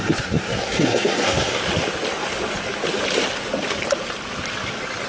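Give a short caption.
Water sloshing and splashing as elephant calves wade in a shallow muddy pool, with wind rumbling on the microphone.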